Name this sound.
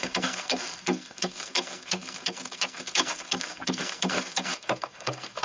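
digging tool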